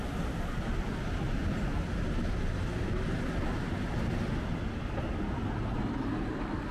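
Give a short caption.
City street traffic.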